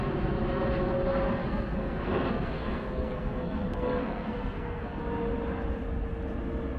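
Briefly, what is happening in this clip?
Jet airliner passing low overhead.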